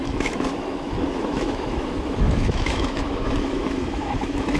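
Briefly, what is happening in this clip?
Mountain bike descending a dirt downhill trail: wind buffets the microphone, the tyres rumble and the bike clatters over bumps in short knocks.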